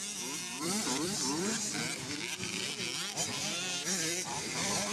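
Several 85cc two-stroke motocross bikes racing on a dirt track, their engines revving up and dropping back again and again as the riders work the throttle and shift, the notes overlapping.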